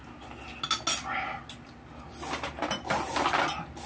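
Eating utensils clinking and scraping against a bowl while rice is mixed into noodle soup: a couple of sharp clinks about a second in, then a longer, busier stretch of utensil noise past the middle.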